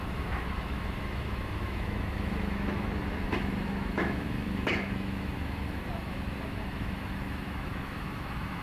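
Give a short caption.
Oxy-fuel cutting torch burning through steel angle iron: a steady rushing hiss of gas and flame.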